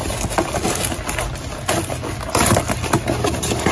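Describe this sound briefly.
Cardboard box being opened and handled: scraping and tearing of cardboard and tape, with scattered clicks and two sharp knocks.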